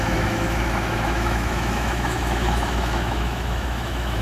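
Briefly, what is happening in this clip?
Bulldozer's diesel engine working steadily under load, its pitch shifting a few times as it eases off and picks up again.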